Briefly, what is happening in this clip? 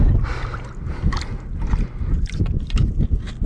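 Shallow sea water sloshing and splashing around a rock as someone wades through it, over a low rumble.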